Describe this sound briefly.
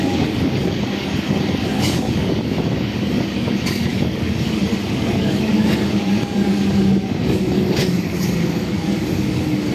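MEMU electric multiple-unit train running along the track, heard from its open doorway: a steady rumble of wheels on rails with irregular sharp clacks, under a low hum that wavers in pitch.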